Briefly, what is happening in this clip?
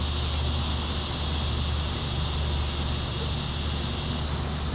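Outdoor ambience of insects buzzing steadily at a high pitch.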